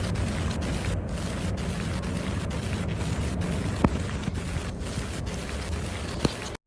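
Heavily distorted, bass-heavy rumbling noise, with a couple of sharp clicks and a brief cut-out to silence near the end.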